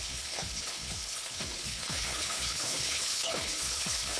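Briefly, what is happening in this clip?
Mixed vegetables sizzling as they fry in a stainless steel pot, stirred with a wooden spatula that scrapes through them with many small clicks. A quick run of sharp knocks comes late on.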